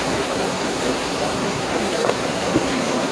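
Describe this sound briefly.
Steady rushing of flowing river water.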